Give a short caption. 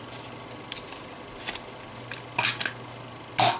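Plastic clicks and clacks of a Nerf N-Strike Snapfire blaster being handled and cocked.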